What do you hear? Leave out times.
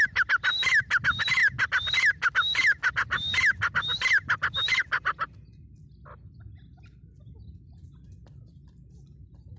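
Grey francolin (teetar) calling loudly at close range: two long bouts of rapidly repeated, ringing notes.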